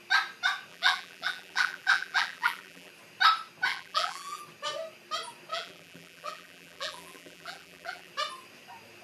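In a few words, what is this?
puppy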